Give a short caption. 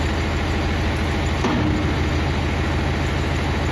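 Autocar ACX garbage truck's diesel engine running steadily while its automated side-loader arm empties a wheeled cart.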